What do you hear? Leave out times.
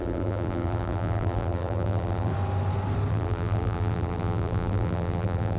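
Race truck engine heard from the onboard camera, running at racing speed, the note swelling and easing in turn.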